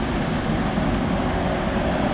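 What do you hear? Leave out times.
Mercedes-Benz coach approaching along the road.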